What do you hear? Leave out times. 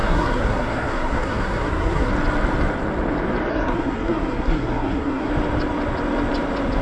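Electric bike's hub motor whining under power.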